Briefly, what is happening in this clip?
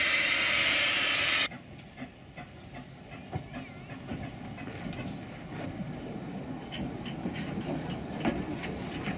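Small narrow-gauge steam locomotive No. 9 Tallås hissing loudly and steadily with escaping steam.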